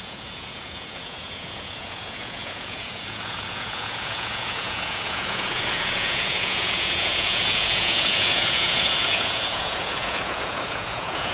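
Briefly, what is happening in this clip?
A 1950s Hornby Dublo Duchess of Montrose 00 gauge model locomotive running with a long train of 14 coaches: a steady rolling clatter of small wheels on the track.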